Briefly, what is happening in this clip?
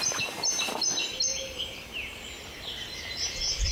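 Garden songbirds singing.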